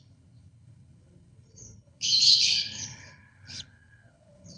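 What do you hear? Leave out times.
Budgerigar chirping in a clay nest pot.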